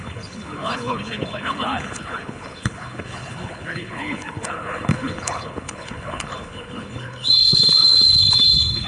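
Football match sounds: a few sharp thuds of the ball being kicked and players' shouts, then a referee's whistle blown in one long, loud, steady blast of just over a second near the end.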